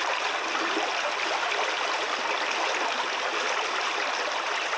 Diktarai, Lithuania, river Laimutis
Ambisonic recording at river Laimutis, near Buivydai mound
Utenos apskritis, Lietuva, 1 May 2022, 16:00